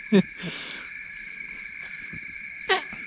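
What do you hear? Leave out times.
Crickets chirping steadily in a chorus.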